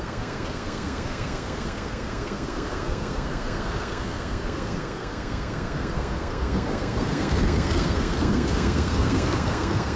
Portugal - Breaking waves
Ponta do Sol, breaking waves against a concrete blocks, wind and rocks, church audio binaurals with zoom h4n
1 December 2012